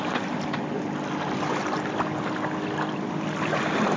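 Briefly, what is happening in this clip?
Wind noise on the microphone over the low steady hum of a distant engine, with a few sharp knocks.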